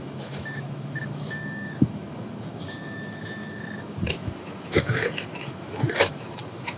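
Handheld pinpointer (Garrett Pro-Pointer AT) beeping faintly: a few short beeps at one pitch, then a longer steady tone as it closes on a buried coin. About four and a half seconds in it gives way to scraping and rustling of soil and dry grass being dug by hand, with several sharp clicks.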